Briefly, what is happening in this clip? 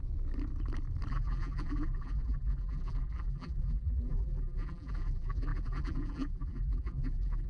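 Chevy Colorado ZR2 pickup driving steadily on a gravel dirt road, heard from inside the cab: a loud, constant low rumble of tyres, suspension and engine, with many small ticks from loose gravel.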